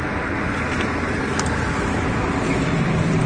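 Tractor engine running steadily, a low rumble that grows slightly louder toward the end.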